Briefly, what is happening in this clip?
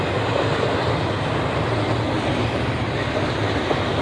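Long doublestack intermodal freight train rolling past.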